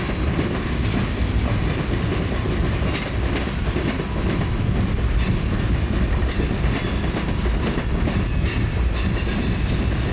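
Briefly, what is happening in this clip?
Freight train of tank cars and boxcars rolling past close by.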